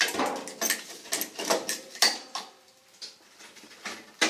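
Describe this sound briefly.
Metal clanking and scraping as rusty sheet steel is worked off a van's wheel arch with locking pliers.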